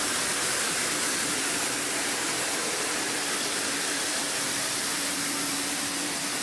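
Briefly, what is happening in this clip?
Johnston VT800 truck-mounted road sweeper running and sweeping: a loud, steady rush of machinery noise with a constant hum.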